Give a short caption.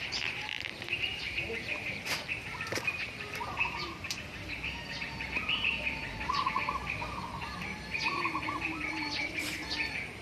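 Several birds chirping and trilling in short, repeated calls, with a few sharp clicks here and there.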